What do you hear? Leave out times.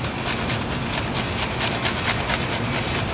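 A peeled garlic clove grated on a fine handheld rasp grater: a quick run of faint, short scraping strokes.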